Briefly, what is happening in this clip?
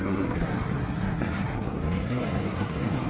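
Motocross bike engine at race pace, heard close from the bike itself, its revs rising and falling repeatedly as the rider accelerates, shifts and backs off.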